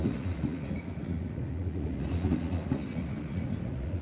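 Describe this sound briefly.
Italo AGV high-speed electric train pulling out at low speed: a steady low rumble of wheels and running gear, with wheels clicking over rail joints and a faint thin squeal from the wheels.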